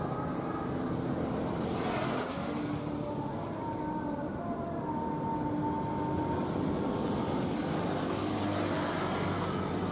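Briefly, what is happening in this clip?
Turbofan engines of a twin-engine widebody airliner running at taxi power: a steady rushing sound with faint whining tones that drift slightly in pitch.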